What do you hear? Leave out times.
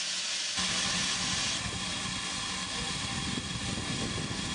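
Steam locomotive letting off steam: a loud, steady hiss.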